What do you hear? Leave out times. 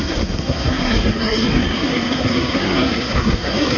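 High-pressure LPG stove burner roaring steadily under a frying pan, a constant deep rumble with a hiss over it.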